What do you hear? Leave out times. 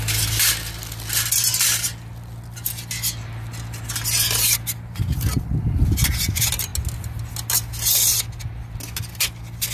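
Thin titanium stove plates clinking and scraping against each other as they are handled and laid out on a rock: a string of short, light metallic clinks. A steady low hum runs underneath.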